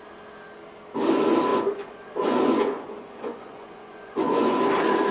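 Vinyl sign plotter running a pen plot of a flame pattern: its motors whir in three bursts with short pauses between, the first about a second in and the last starting about four seconds in and running on.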